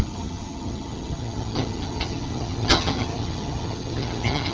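Caterpillar 312 hydraulic excavator's diesel engine running steadily while the bucket digs and lifts soil. Several sharp knocks and clanks from the bucket and boom linkage break through it: the loudest comes about three seconds in, and a quick run of them comes near the end.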